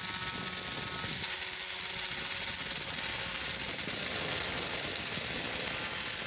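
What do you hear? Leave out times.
Angle grinder with a foam polishing pad running, buffing the steel head of a hammer to a polish.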